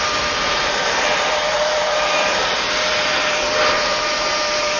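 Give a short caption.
Parlux 3500 hair dryer running steadily: a continuous rush of air with a steady whining tone under it.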